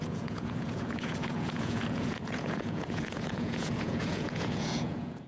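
Newspaper pages rustling and crinkling in the hands as the paper is unfolded and leafed through, over a steady low hum. The sound cuts off suddenly near the end.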